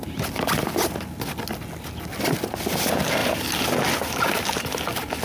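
Nylon backpack being handled and turned over on rock: rustling fabric and straps with a few short knocks, the loudest about three and a half seconds in.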